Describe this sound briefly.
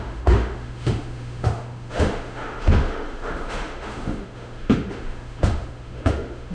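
Footsteps climbing wooden stairs.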